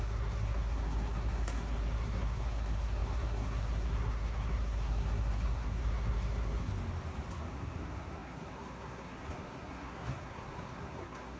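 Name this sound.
engine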